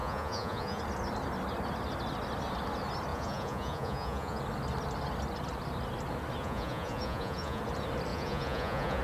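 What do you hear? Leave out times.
CRRC Bison electric locomotive approaching.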